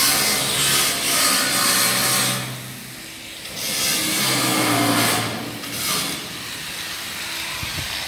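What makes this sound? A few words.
power tool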